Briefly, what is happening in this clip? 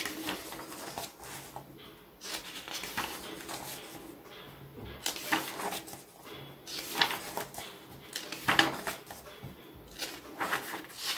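Paper pages of a paperback comic book being turned and flipped by hand: a string of irregular rustles and swishes, with a few sharper snaps of paper.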